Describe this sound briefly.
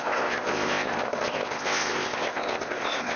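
Many fireworks and firecrackers going off at once: a dense, unbroken crackle of bangs.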